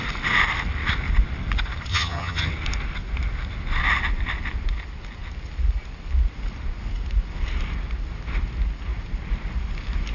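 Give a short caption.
Dog sled runners hissing and scraping over packed snow, with a steady low rumble.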